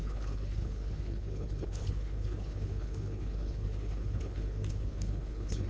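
Steady low hum, with faint scattered clicks and squishes of people chewing crispy fried chicken.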